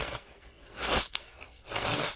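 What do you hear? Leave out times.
Close-miked crunching and chewing of mouthfuls of purple shaved ice: a rapid, unbroken run of crisp crunches, with a few louder bites along the way.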